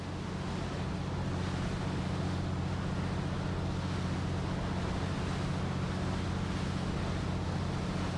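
Small motorboat underway: its engine runs with a steady low drone, mixed with wind on the microphone and the rush of water along the hull.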